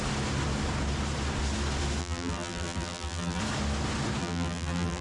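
An engine running steadily, with wind rushing over the microphone and water noise.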